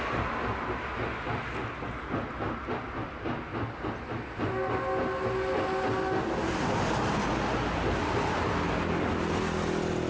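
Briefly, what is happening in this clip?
SY-class 2-8-2 steam locomotive working uphill, its exhaust beating steadily.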